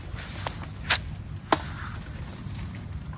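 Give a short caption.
Footsteps on grass and scattered sharp snaps and clicks, four louder ones spread through, over a low steady rumble: papayas being picked and handled under a papaya tree.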